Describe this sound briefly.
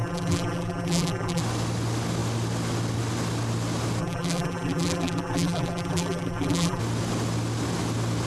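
Cessna T303 Crusader's two turbocharged six-cylinder piston engines and propellers running steadily in flight, heard inside the cockpit as a constant loud drone with one strong low hum and fainter tones above it.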